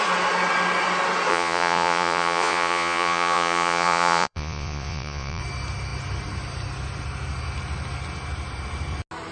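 DYNOVA JXV100 robot vacuum running, a steady whirring drone from its suction motor, in three clips cut together: the sound changes abruptly about every five seconds, loudest and hissiest first, then with a deeper hum, then quieter.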